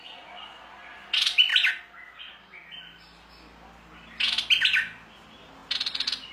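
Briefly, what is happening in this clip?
Stripe-throated bulbul singing in loud bursts of quick, chattering notes.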